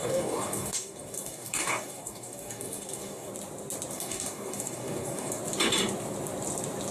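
Oil sizzling in frying pans with a haggis slice frying, while an egg is cracked against a small frying pan and dropped into its hot oil: a sharp crack about half a second in, then a few knocks and a louder clatter later.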